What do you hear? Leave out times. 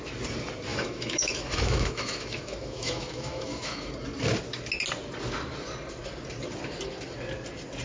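Lovebirds giving a few short, high, squeaky chirps.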